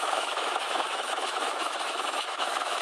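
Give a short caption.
Search-and-rescue helicopter hovering close overhead, its rotor and turbine engines making a loud, steady noise.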